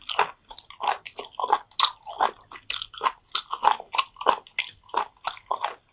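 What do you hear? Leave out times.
Close-miked chewing of raw beef omasum and raw beef liver.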